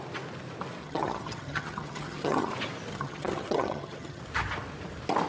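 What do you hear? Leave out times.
Tennis rally on a clay court.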